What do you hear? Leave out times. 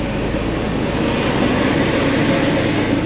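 Mercedes-Benz 1120 truck's diesel engine running steadily under way, heard from inside the cab along with road noise.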